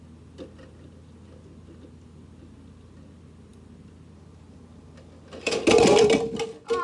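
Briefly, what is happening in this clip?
Red plastic party cups being handled on a tall stacked-cup tower.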